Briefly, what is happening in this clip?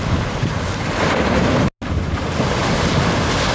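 Ocean surf breaking and washing up the beach, mixed with wind buffeting the microphone.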